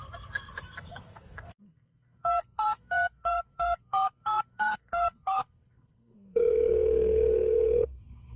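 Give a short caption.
A string of short sounds.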